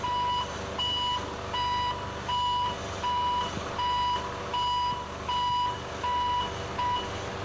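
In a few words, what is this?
reversing alarm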